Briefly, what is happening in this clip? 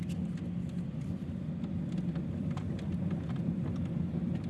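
Car driving on a gravel road, heard from inside the cabin: a steady low tyre and road rumble with scattered small ticks.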